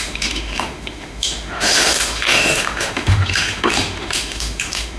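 Hands cracking and pulling apart a sauce-covered lobster's shell: a run of sharp cracks and snaps with wet squelching, loudest about one and a half to two and a half seconds in.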